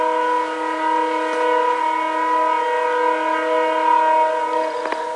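Air horn of a CN diesel freight locomotive, the lead GP38-2, sounding one long chord of several notes at once for about five seconds, then fading near the end.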